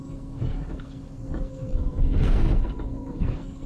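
Liebherr 904 excavator heard from inside its cab: the diesel engine and hydraulics run with a steady tone while the bucket knocks and scrapes against rock. A louder grinding crunch of rock comes about two and a half seconds in.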